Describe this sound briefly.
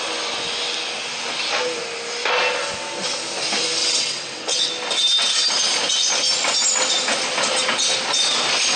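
Tracked demolition excavator working: a steady engine hum.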